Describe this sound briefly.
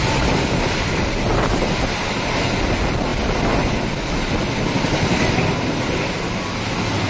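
Passenger train passing through a station at speed: a loud, continuous rush of the carriages' wheels on the rails and the wind they push.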